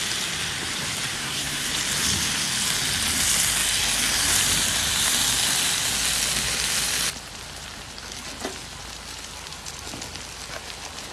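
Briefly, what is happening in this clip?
Saucy stir-fried octopus sizzling steadily on a hot steel griddle over a wood-fired stove.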